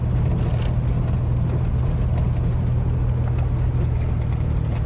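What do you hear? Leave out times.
Vehicle engine running steadily, heard from inside the cab as it drives along a rutted dirt road, a constant low drone with light scattered ticks and rattles on top.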